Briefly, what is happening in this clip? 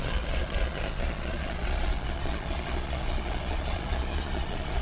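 Sonalika DI-750 III tractor's diesel engine running steadily under load, pulling an 8x8 disc harrow.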